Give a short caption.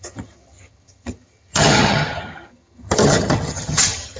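Hard plastic rear bumper cover of a Toyota RAV4 being pushed and knocked into its retaining clips along the body and wheel arch. It makes a string of sharp plastic knocks, snaps and rattles in irregular clusters.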